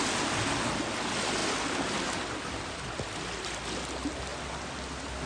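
Floodwater rushing and splashing as a car drives through a flooded street, pushing a wave along. Rain is falling. The rush is loudest at the start and eases off over the next few seconds.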